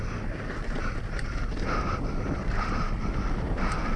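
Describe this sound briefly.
Wind buffeting the microphone of a camera on a hardtail mountain bike riding over rough ground, with steady rushing noise and a scatter of small rattling clicks.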